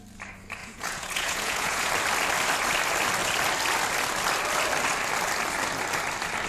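Audience applauding: a few scattered claps, then from about a second in the whole audience joins in steady, loud applause.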